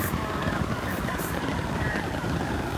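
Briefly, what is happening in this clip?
Steady rumbling noise on the recording, with voices faintly heard through it.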